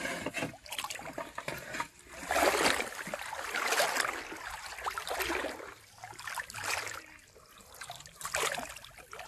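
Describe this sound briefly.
River water splashing and sloshing as a hooked fish thrashes at the surface and is handled in knee-deep water.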